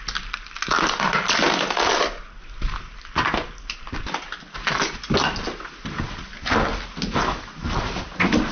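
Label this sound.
footsteps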